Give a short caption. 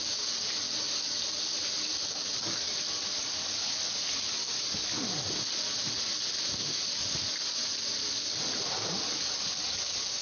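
Water spraying steadily from a garden hose nozzle onto the lid of a black Char-Broil gas grill, an even hiss with splashing as it runs off.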